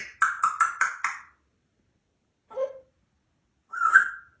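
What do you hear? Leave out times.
African grey parrot calling.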